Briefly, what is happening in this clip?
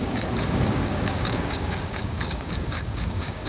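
European rabbit chewing green food right at the microphone.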